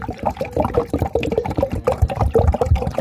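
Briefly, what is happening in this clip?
Water sloshing and gurgling in a plastic pet water bottle as it is handled and fitted to the cage.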